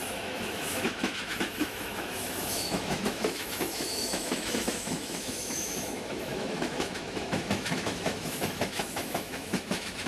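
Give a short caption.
Passenger train running along the track, heard from an open door: a steady rush of wind and rolling noise with wheels clicking over rail joints, and brief high squeaks from the wheels now and then.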